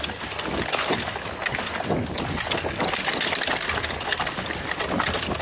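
Mountain bike rattling over a rough dirt trail on a steep downhill: a rapid, uneven clatter from the bike and its tyres on dirt and roots, over a low rumble.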